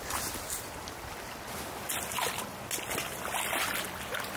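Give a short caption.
Steady rush of a shallow creek flowing over gravel.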